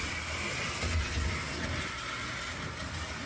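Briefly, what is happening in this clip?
Lionel O27 toy train locomotive with a can motor running around three-rail track.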